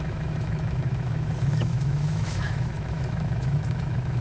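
Off-road vehicle engine running steadily at low revs, a low drone heard from inside the vehicle's cab, with a few faint ticks.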